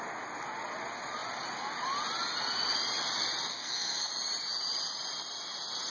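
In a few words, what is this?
RC helicopter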